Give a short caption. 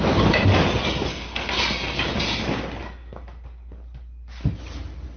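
A large cardboard box being handled on a wooden dresser: a few knocks and thumps as it is tipped and set down.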